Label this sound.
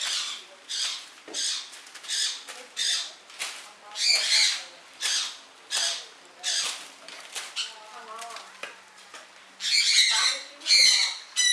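bird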